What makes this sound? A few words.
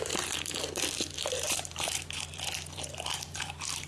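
plastic packet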